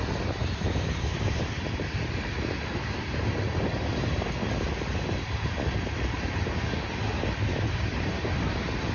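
Freight cars of a manifest train, tank cars and flatcars, rolling steadily past: a continuous low rumble of steel wheels on the rails with many light clicks.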